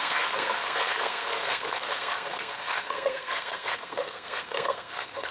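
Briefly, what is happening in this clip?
Filefish flakes sizzling in a hot frying pan as they are tossed, with scattered crackles and pops.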